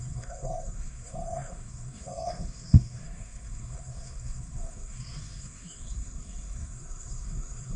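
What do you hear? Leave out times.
Doves cooing in long series of short, low, repeated notes.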